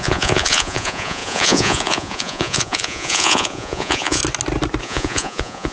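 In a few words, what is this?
rustling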